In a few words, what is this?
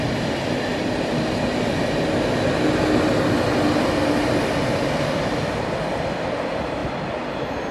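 train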